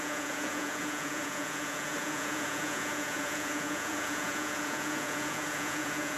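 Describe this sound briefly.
Rows of ring spinning frames running in a spinning mill: a loud, steady mechanical drone with a constant low hum.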